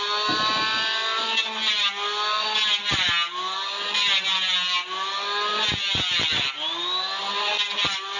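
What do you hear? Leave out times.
Electric hand planer running and shaving the surface of a wooden board.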